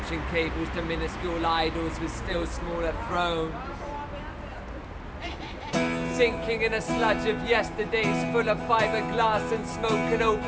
Kiosque à musique - Canebière
A Band of Buriers / Happening N°1 / Part 9
Marseilles, France